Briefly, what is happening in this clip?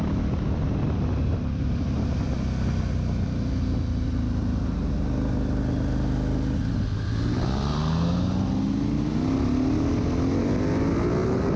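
KTM motorcycle engine with wind rushing over the onboard microphone, first running at a steady cruise.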